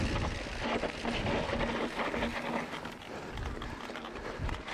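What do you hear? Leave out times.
Footsteps of someone running over rough ground, irregular thuds and crunches, with wind and rustling buffeting a body-worn microphone.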